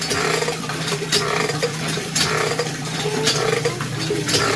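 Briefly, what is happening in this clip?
Cast-iron hand water pump being worked by its lever, clanking and creaking in a steady rhythm with each stroke, while water gushes from the spout and splashes into a plastic bucket.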